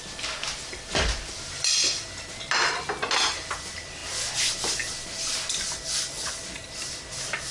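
A metal fork clinking and scraping on a ceramic plate, with a dull thump about a second in, then a sharp clatter of plate and fork a couple of seconds later.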